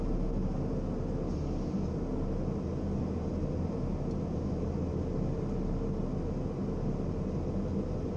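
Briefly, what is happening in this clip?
Ponsse forestry harvester's diesel engine and hydraulics running steadily, heard from inside the cab as a continuous drone with several steady tones while the boom and harvester head work.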